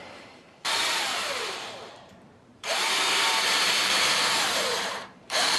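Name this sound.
drill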